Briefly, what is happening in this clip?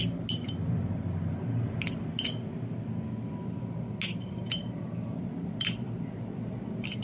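Small metal spoon clinking against a glass bowl while scooping out thick yogurt: light, ringing clinks at irregular intervals, some in quick pairs, over faint room hum.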